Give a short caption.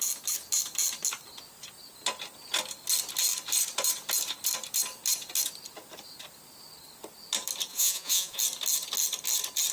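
Socket ratchet clicking as it turns the gas-tank bolts out of a lawnmower engine.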